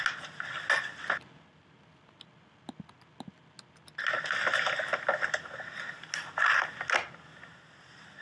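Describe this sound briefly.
Choppy, stop-start bursts of noisy audio with a few sharp knocks, as video footage is scrubbed back and forth in an editor. The bursts come in three spells.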